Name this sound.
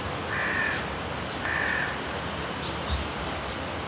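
crow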